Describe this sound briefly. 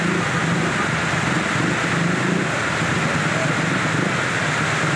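Loud, steady rushing of a cold lahar, a muddy flood of volcanic ash and debris pouring down a river channel.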